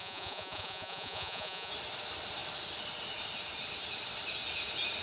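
Steady high-pitched drone of forest insects, with a fainter, lower insect tone beneath it.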